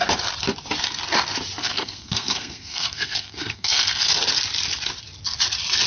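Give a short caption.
A small cardboard box being opened by hand, its flaps clicking and scraping with a few sharp snaps.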